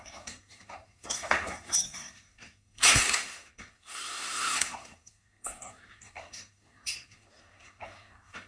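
A small handheld drill running in two short bursts about two and a half seconds in, the second about a second long, among scattered clinks and knocks of tools.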